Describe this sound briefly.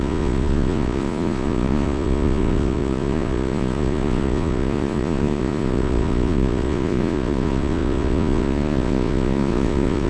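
Roll-to-roll embossing machine for 3D lens and hologram PET film running steadily, its rollers turning as the film feeds through: a continuous mechanical drone with a low hum and a faint high whine.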